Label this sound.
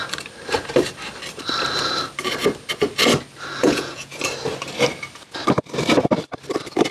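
cordless drill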